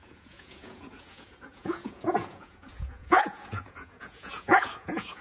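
German Shepherd dogs barking repeatedly, starting about one and a half seconds in, with a bark or two every second.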